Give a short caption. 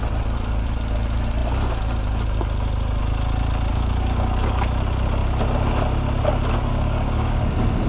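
Adventure motorcycle riding along a dirt road: a steady, unbroken engine drone with rumble from the tyres and the rush of air.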